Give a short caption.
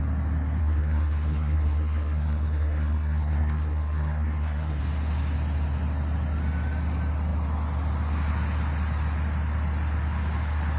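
Steady low rumble of a motor vehicle engine running nearby, with an even hiss of street noise above it.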